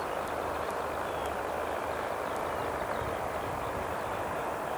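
Steady outdoor background noise across an open field: a constant rushing hiss with no distinct event.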